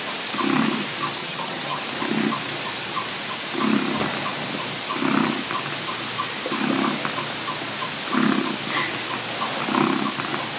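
A domestic cat purring faintly, the purr swelling and fading about every one and a half seconds with its breathing.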